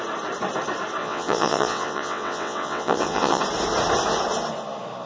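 Old diesel engine of a wheel loader running in the cold after a cold start with the block heater. It swells about three seconds in, then winds down as it stops near the end.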